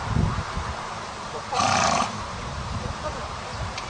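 Arabian horse snorting once, a short, noisy blast of air through the nostrils lasting about half a second, a little under two seconds in.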